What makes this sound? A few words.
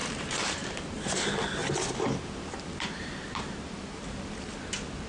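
plastic bag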